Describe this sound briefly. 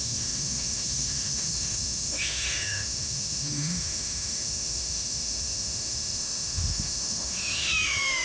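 A colourpoint stray cat meowing.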